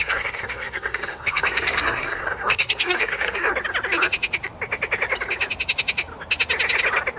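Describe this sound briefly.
A chorus of frogs calling.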